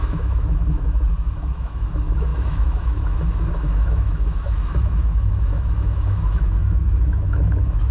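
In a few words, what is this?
wind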